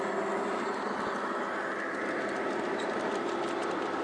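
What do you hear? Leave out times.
G-scale model freight train running past on layout track: a steady motor and gear whine, with the wheels clicking over the rail joints as the cars roll by.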